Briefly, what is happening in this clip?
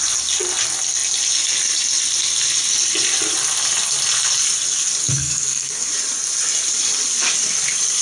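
Bathroom tap running full into a ceramic washbasin, the stream splashing over a burnt shoe as it is rinsed. A few light knocks of the shoe being handled in the basin.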